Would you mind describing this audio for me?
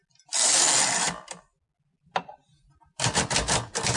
Typing and typewriter related sounds from a vintage 1960s Smith-Corona Corsair Deluxe typewriter. Typing at different speeds, return "bell", page crank, space bar, tab etc.